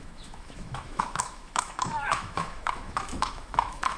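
Shod horse's hooves clip-clopping on concrete as it walks across a stable yard, a few irregular strikes a second, starting about a second in.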